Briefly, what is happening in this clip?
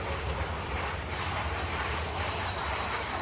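Big Thunder Mountain Railroad roller-coaster train running along its track through a cave, a steady loud rumble.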